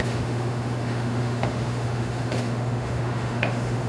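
Pork, celery and bell pepper stir-frying in a stainless steel pan with a faint sizzle, stirred with a wooden spatula that clicks lightly against the pan four or five times, over a steady low hum.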